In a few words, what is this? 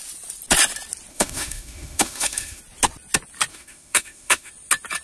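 hoe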